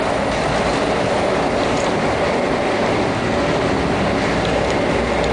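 Steady background noise, an even low hum with no speech and no distinct events.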